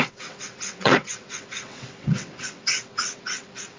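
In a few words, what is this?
marker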